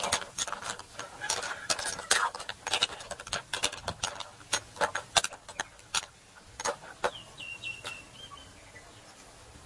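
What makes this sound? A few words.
clicking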